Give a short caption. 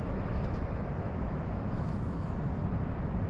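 Steady rushing roar of water pouring through a dam spillway: a deep, even noise with no break.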